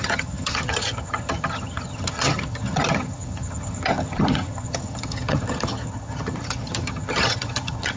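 Scattered small clicks and rattles of a screwdriver and wires being worked loose from the terminals of an electrical control box, with one louder knock about four and a half seconds in, over a steady low rumble.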